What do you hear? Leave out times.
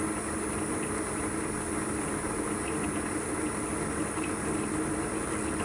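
Bench mill/drill spindle running a 3 mm end mill as it cuts into a steel part, a steady motor hum with a thin high whine.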